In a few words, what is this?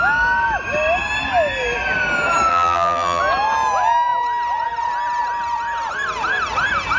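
ambulance siren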